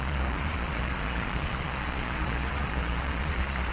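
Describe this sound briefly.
Wind buffeting the microphone: a steady, even rush of noise with a constant low rumble, and no distinct events.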